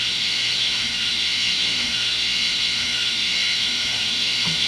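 Small electric motor turning a wooden carousel-swing kinetic model, running with a steady whir and low hum under a constant hiss.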